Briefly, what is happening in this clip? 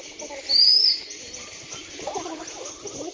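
Woodland ambience.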